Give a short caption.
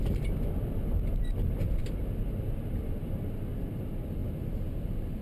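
Toyota Sienna minivan being driven, heard from inside the cabin.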